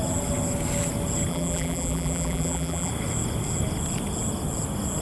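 Night insects chirping in a steady, high-pitched pulse, about three a second, over a low background rumble.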